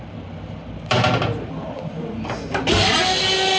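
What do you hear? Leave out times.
Train lavatory toilet flushing.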